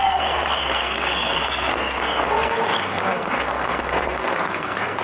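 A crowd applauding steadily. For about the first three seconds a high held tone carries over the clapping.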